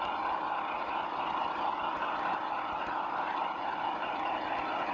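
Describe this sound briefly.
Garden-scale model diesel locomotive running along its track, heard from a camera riding on its roof: a steady, loud drone with no breaks.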